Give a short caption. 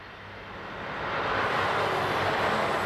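JR Hokkaido tilting limited-express diesel multiple unit passing at speed: its engines and wheels on the rails grow steadily louder as it approaches.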